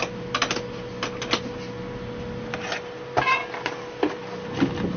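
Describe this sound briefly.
Scattered light clicks and taps of a circuit board and tools being handled on a workbench, over a steady faint hum.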